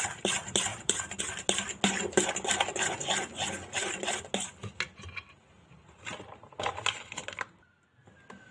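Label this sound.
spoon stirring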